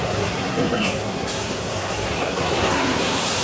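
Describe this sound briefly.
Freight train of hopper cars rolling past at close range, a loud continuous rumble of wheels on rail with clicks as the wheels cross the rail joints.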